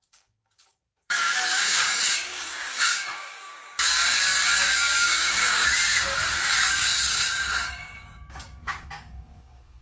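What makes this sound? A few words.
circular saw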